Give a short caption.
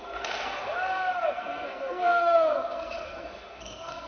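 Volleyball struck hard several times in a large sports hall.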